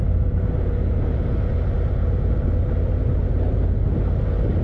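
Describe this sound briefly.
Yamaha TDM900's parallel-twin engine running steadily on the move, over a heavy low rumble.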